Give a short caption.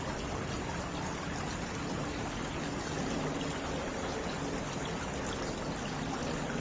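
Tiered stone garden fountain, water trickling steadily down its stacked bowls.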